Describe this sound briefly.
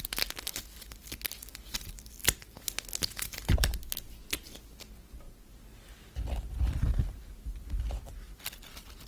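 Gold foil wrapper on a soap ball being crinkled and torn as it is peeled off by hand, in irregular bursts with quieter rustling between.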